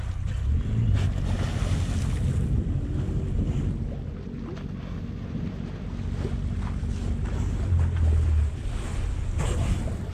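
Boat under way at sea: a steady low motor hum with water rushing past the hull and wind buffeting the microphone in gusts.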